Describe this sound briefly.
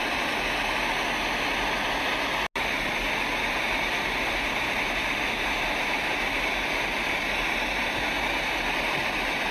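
Steady rushing of tsunami flood water, a simulated water sound.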